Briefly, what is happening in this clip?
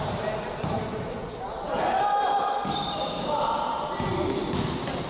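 Basketball being dribbled on a gym court, with players' voices calling out and echoing in a large hall.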